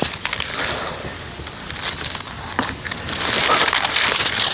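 Thin Bible pages being flipped by hand, a papery rustling that grows louder and busier in the last second or so.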